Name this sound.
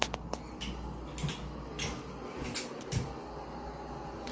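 sliding shower door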